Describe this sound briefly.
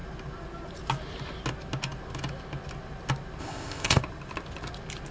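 Irregular small clicks, taps and scrapes of a screwdriver and hard plastic as screws are driven into the plastic giggle box of a Tickle Me Elmo toy, with a few louder knocks, over a low steady hum.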